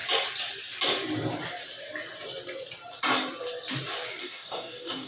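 Dahi bada fritters sizzling in hot oil in a kadhai, with a few sharp clinks and scrapes as a metal spoon turns them; the loudest clink comes about two and a half seconds in.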